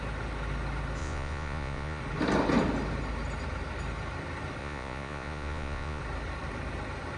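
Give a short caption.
Heavy recovery trucks' diesel engines running steadily while a tanker body is winched upright.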